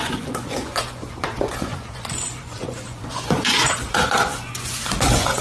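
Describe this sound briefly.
A Labrador puppy pushing and knocking a metal food bowl about on a tile floor: irregular metallic clattering and clanks, in bursts with quieter gaps between.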